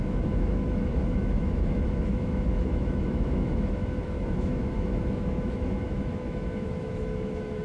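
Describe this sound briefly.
Boeing 737 heard from inside the passenger cabin while taxiing: a steady low rumble with a constant engine whine.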